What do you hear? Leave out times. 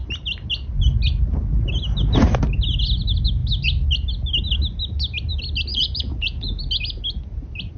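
A group of baby chickens peeping continuously: fast, high-pitched chirps overlapping without a break.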